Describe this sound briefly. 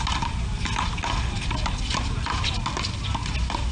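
Paddleball rally.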